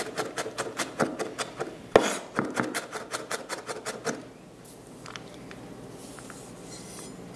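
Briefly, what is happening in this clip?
Chef's knife mincing garlic on a wooden cutting board.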